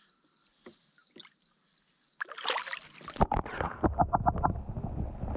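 Water splashing and sloshing against a canoe, starting suddenly about two seconds in and going on as a loud, steady low rumble with crackle. Before that it is faint, with a rapid high ticking about three times a second.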